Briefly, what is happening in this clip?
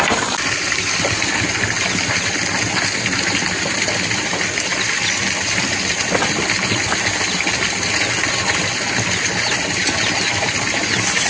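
Steady outdoor background hiss with a few scattered knocks.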